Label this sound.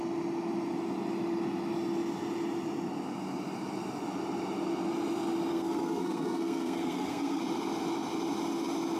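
truck engine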